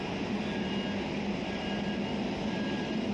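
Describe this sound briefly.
Steady, loud heavy-engine and road-traffic noise with a low hum.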